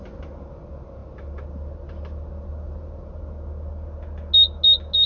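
Three short, high-pitched confirmation beeps from the Bobcat E85's deluxe instrument panel keypad as its buttons are pressed near the end, preceded by a few faint clicks, over a steady low rumble.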